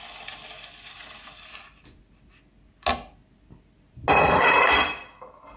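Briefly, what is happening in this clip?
A wire whisk beats and scrapes mashed potatoes around a stainless steel bowl.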